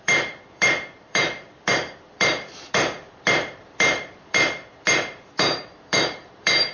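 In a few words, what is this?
hammer on anvil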